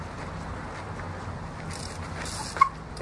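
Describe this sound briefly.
Trials bicycle hopping and balancing on a boulder.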